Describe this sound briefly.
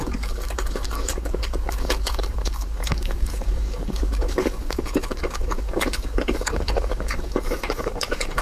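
A person eating: biting and chewing cherry tomatoes and soft filled buns, with many short wet clicks and smacks all through. A low steady hum lies underneath.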